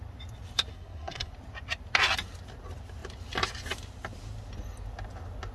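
Small plastic-and-metal clicks and scrapes as long-nose pliers push a blade fuse into the lower slot of an add-a-circuit fuse tap. Two louder scraping snaps come about one and a half and three seconds in, over a steady low hum.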